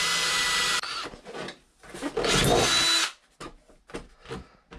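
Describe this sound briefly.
Cordless drill with a small twist bit boring a hole through an RC boat's transom for a cooling-line fitting.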